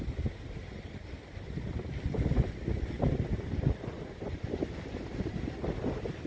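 Wind buffeting the phone's microphone: an uneven low rumble that swells and falls in gusts.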